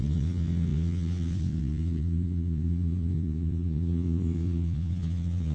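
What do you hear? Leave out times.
A motorcycle engine idling steadily, a loud low rumble with rapid even pulsing.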